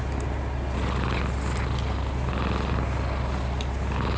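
Domestic cat purring steadily, a low rumble with a soft breathy rise and fall about every second and a half.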